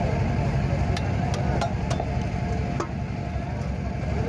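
Catla carp being cut on upright bonti blades: irregular sharp clicks and scrapes of flesh, bone and scales against the steel, over a steady low rumble.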